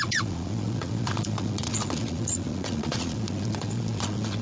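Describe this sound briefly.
Small birds, a dark-eyed junco and a chickadee, feeding on a metal tray feeder.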